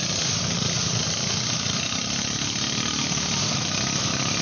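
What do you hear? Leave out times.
Small 6.5 hp ketinting longtail boat engines running hard in a boat race, a steady loud engine noise.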